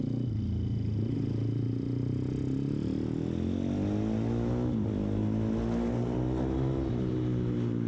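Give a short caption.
Go-kart engine at racing pace, heard from on board: its revs repeatedly drop into the corners and climb again out of them, lap after lap.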